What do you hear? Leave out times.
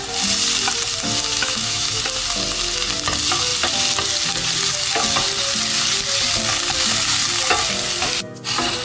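Chopped onions sizzling in hot oil in a stainless steel pan, stirred and scraped with a wooden spatula.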